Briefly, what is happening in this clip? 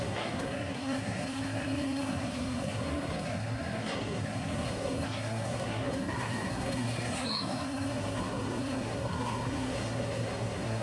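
John Deere 450D tracked excavator's diesel engine running steadily under working load, with the hydraulics whining at a few slightly wavering pitches. Occasional knocks and clatter come from demolition debris as the bucket digs into the pile.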